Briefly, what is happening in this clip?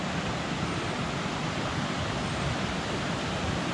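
Steady rushing of water falling down a cascade on a mountain stream.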